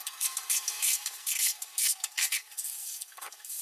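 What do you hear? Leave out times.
A hand float rubbing and scraping over fresh lime plaster on a wall: an irregular gritty rasping in uneven strokes, full of small clicks from grit in the plaster.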